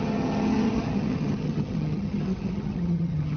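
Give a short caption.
Race car engine heard from inside the cockpit, pulling hard. The revs climb.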